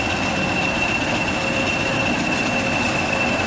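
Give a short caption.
Diesel-hauled train running at speed, heard from an open carriage window as it runs alongside another train, with wheel and rail noise building. It cuts to a British Rail Class 20 diesel locomotive running slowly, a steady high whine over its engine.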